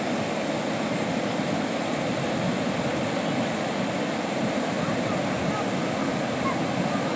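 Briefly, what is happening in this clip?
Whitewater rapids of the Yellowstone River rushing over rocks: a steady, unbroken rush of fast water.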